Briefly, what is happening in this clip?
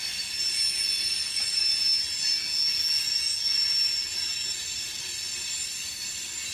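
Loaded rock cars of a freight train rolling through a curve, their wheel flanges squealing in several shifting high pitches over a low rolling rumble.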